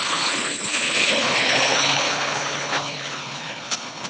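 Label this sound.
model airplane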